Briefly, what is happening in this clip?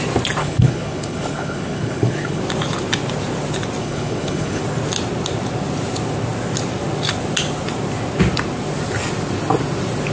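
Scattered small clicks and taps at uneven intervals, about a dozen clear ones: small hand tools and small die-cast toy car parts being handled and set down on a work surface during a wheel swap.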